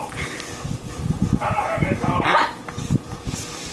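Wordless vocal reaction from a boy eating an extremely sour candy: short murmurs and groans, then a loud, sharp yelp about two and a half seconds in.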